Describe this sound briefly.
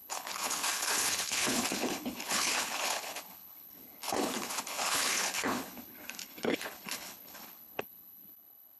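Plastic bag of minced meat crinkling as it is handled, in two long bouts of rustling.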